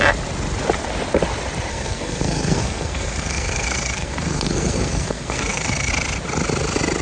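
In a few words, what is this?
cat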